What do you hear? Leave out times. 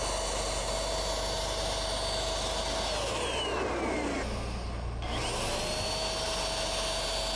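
Handheld electric paint spray gun (Pekiya-kun) running with a steady whine while spraying paint.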